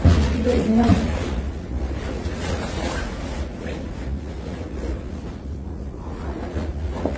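A word spoken near the start, then faint rustling and handling noise over a low steady hiss, fading quieter toward the middle.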